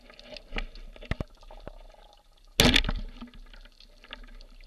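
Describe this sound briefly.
Underwater sound picked up by a camera mounted on a speargun: water washing and sloshing around the housing, with scattered knocks and clicks.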